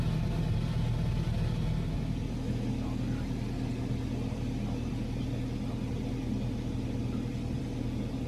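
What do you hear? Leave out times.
Fendt Vario tractor engine running steadily at low working revs, about 1180 rpm, heard inside the cab while pulling a field sprayer at walking pace.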